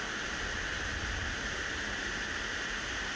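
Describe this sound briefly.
Steady hiss of sea surf breaking on a sandy beach, with wind buffeting the microphone in low rumbling gusts.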